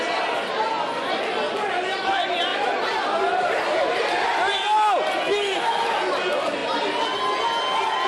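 Crowd shouting and cheering, many voices yelling over one another, with a few loud single shouts about five seconds in.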